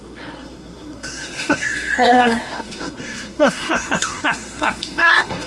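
A woman's wordless reaction to the sour taste of apple cider vinegar and lemon water: a short strained groan about one and a half seconds in, then a quick run of short sharp coughs and laughs and another groan near the end.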